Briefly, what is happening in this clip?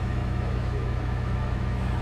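Steady low mechanical hum of room background noise, with a few faint thin whining tones above it.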